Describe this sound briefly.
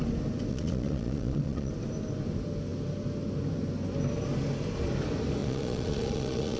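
Komatsu PC200 hydraulic excavator's diesel engine running steadily under working load while the boom and bucket dig and move soil, heard from inside the cab. A few brief knocks sound now and then.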